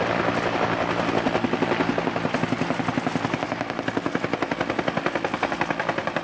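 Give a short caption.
Fuji UH-1J helicopter coming in to land.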